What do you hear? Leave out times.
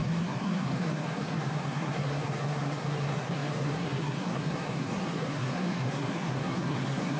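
Steady running of a truck engine towing a line of four-wheelers through deep floodwater.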